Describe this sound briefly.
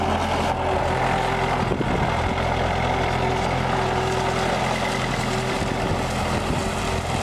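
A 1986 John Deere 675 skid steer's engine running steadily as the machine drives and turns.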